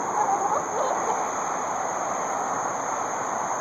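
A few soft, short clucks from free-range chickens pecking at feed, in the first second or so, over a steady outdoor hiss.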